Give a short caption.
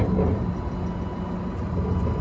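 Tractor engine running steadily while powering a Kongskilde VM45-3B vertical feed mixer wagon through its PTO shaft, a constant mechanical drone.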